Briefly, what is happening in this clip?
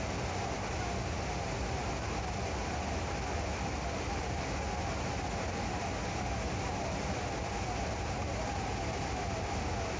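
Floodwater rushing down a street in a fast, churning torrent: a steady, unbroken roar of water.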